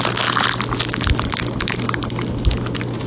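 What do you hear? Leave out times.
Packaging of a lamp-base adapter being worked open by hand.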